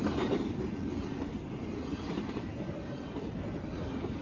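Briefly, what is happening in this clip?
Fast BNSF double-stack container train passing close by: a loud, steady rumble of steel wheels on rail, with rapid, irregular clicking as the wheels cross rail joints.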